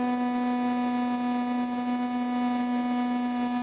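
RC plane's motor and propeller running at a steady throttle in flight: a steady buzzing whine held at one unchanging pitch.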